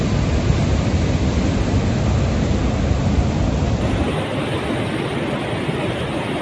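Flash-flood water rushing over a weir, a steady dense rush with a deep rumble. About four seconds in it switches to floodwater surging past a house, with less of the low rumble.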